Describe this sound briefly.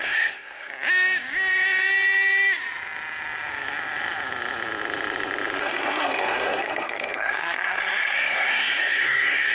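HPI Savage X's F4.6 nitro engine revving up and down in repeated throttle bursts as the truck drives around.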